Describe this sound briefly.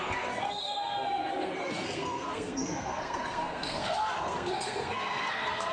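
Basketball being bounced on a hardwood gym floor during a game, under a steady background of indistinct crowd voices in a large gymnasium.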